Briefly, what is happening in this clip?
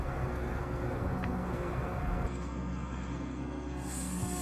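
Volvo TD61ACE six-cylinder turbo-diesel of an Åkerman H7Mc wheel excavator running steadily under load as the machine pushes snow with its bucket.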